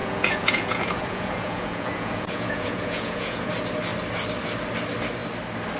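Kitchenware handled: dishes and cutlery clink and scrape, with a few sharp clicks about half a second in and a quick run of clinks in the middle, over a steady low hum. A pitched ring fades out at the start.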